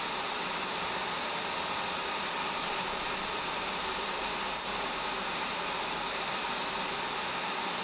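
Electric welding arc running steadily as a bead is laid on an aluminium-looking ATV swing arm, an even hissing buzz that dips briefly about four and a half seconds in.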